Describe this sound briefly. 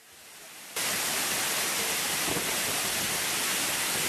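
Waterfall: river water pouring over rock ledges into a pool, a steady rushing noise.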